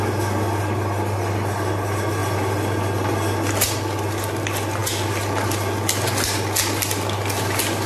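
Electric meat grinder's motor running with a steady hum. From about three and a half seconds in, crackling crunches come through as colour-coated wafer ice cream cones are crushed by the auger.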